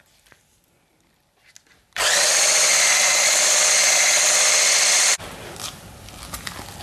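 Electric hand blender with a whisk attachment switched on in a plastic beaker of mascarpone cream, its motor running at a steady high speed for about three seconds before it stops abruptly, whipping the cream.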